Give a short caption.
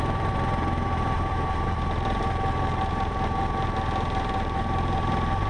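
Helicopter in cruise flight heard inside the cockpit: its engine and rotor run steadily, a constant whine over a low rumble.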